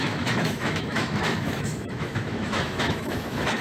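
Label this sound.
train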